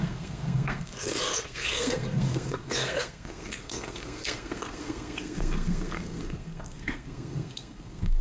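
Close-miked eating sounds: chewing, with sharp clicks and wet squelches as fingers pick sauce-coated mussels and corn out of a glass bowl. A low thump sounds near the end.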